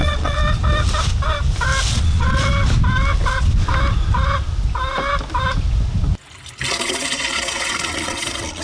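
Chickens clucking in a rapid series of short calls over a heavy low rumble. After a sudden break about six seconds in, water is poured from a plastic jug into a PVC pipe chicken waterer with a steady rushing gurgle.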